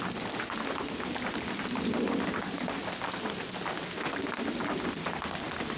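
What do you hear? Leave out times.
Steady rain falling, with the sharp ticks of many individual drops striking surfaces close by.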